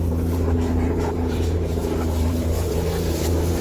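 A motor running steadily, a low even hum that holds one pitch throughout.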